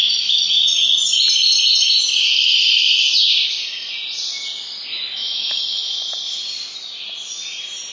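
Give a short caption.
Goldfinch × canary hybrid (mule) singing.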